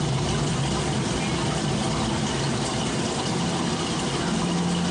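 Aquarium filter and pump running: steady rushing water noise with a low wavering hum underneath.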